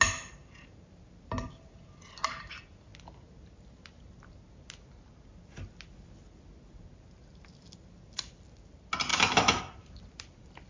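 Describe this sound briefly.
Hands stirring and kneading wet, sticky slime.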